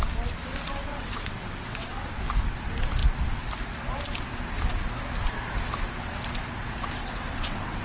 East Rock Park, New Haven, CT
WLD, World Listening Day, Recorded while walking through East Rock Park in New Haven, CT. Starts at my apartment and goes through the park and back.